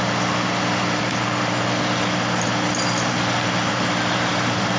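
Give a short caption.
A steady low mechanical hum with a constant drone, over a wash of outdoor background noise.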